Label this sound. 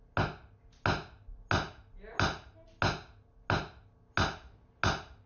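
drumsticks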